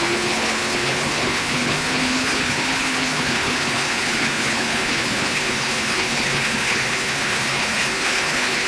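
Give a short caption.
Modified multi-engine pulling tractor with supercharged engines run flat out under load as it drags the weight sled.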